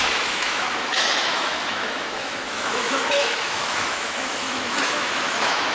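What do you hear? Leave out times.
Ice hockey play on an indoor rink.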